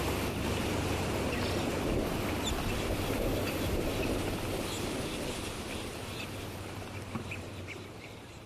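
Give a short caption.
Outdoor ambience.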